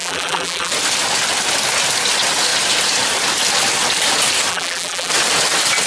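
Steady rain falling and pattering on the grass, paving and nearby surfaces, an even hiss that holds level throughout.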